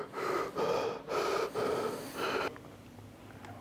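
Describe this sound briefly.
A man panting hard after straining through a set of curls to failure.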